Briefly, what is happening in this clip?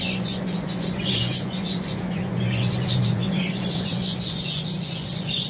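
A large colony of budgerigars chattering together: a dense, continuous mass of warbling chirps from many birds at once over a steady low hum.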